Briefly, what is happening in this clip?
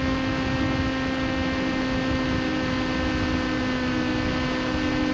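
Brushless electric motor and propeller of a TBS Caipirinha 2 FPV flying wing running at steady cruise: a continuous droning whine over rough wind rush.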